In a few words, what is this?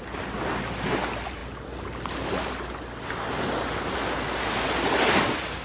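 ocean waves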